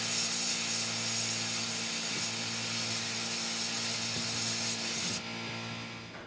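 Sandblast cabinet gun blasting abrasive grit onto a small metal hand tool, stripping it to bare metal: a loud, steady hiss of compressed air and grit over a steady hum. The hiss cuts off about five seconds in, leaving the hum, which fades.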